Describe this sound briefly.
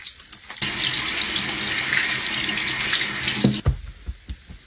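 Wet clicks and squishes from the soapy hands.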